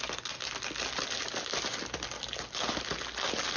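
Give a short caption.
Clear plastic bag crinkling and crackling in irregular bursts as hands grip it, open it and work at the small plastic drill packets inside.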